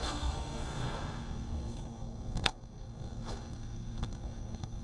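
A fishing cast: a swish with a whirring that falls in pitch as line runs off the reel, then a single sharp click about two and a half seconds in, over a steady hiss.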